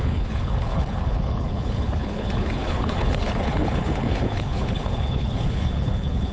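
Homemade all-wheel-drive off-road mobility scooter rolling steadily along a trail: a continuous low rumble of wheels, with a thin steady high whine over it and scattered light ticks.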